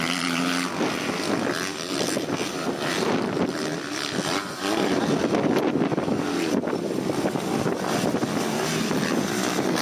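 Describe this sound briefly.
Small-bore motocross bikes racing on a dirt track, engines revving up and dropping off again and again as the riders work through the jumps and corners.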